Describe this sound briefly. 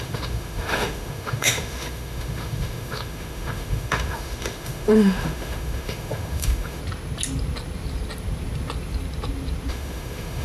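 Close-up eating sounds: a mouthful of lasagna being chewed, with a few sharp clinks of a metal fork against a glass baking dish.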